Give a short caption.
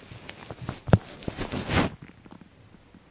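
Butter slime squished and worked between fingers close to the microphone: a run of soft sticky crackles and clicks.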